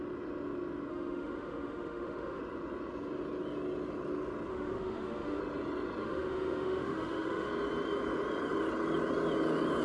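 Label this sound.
RC truck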